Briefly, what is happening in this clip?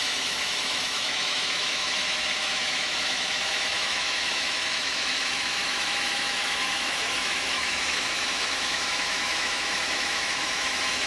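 Band sawmill slicing a small-leaf acacia log: the blade and its drive running steadily through the hardwood, a constant mechanical drone with a high whine over it.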